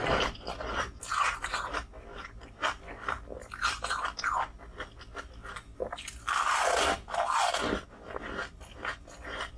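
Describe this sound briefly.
Ice being bitten and chewed close to a clip-on microphone: dense, rapid crunching and crackling.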